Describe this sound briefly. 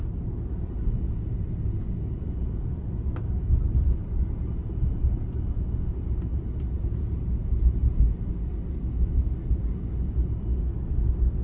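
Cabin noise inside a Boeing 737-800 accelerating down the runway for takeoff: a deep, steady rumble of the engines and the wheels on the runway. Over it runs a faint, steady high whine, and there are a few light knocks.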